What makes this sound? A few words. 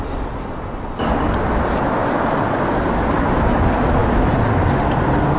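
traffic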